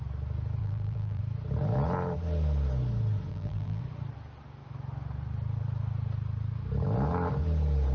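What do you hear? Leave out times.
2017 Hyundai Veloster's four-cylinder engine heard through an exhaust with the rear muffler deleted and a free-flow Y pipe.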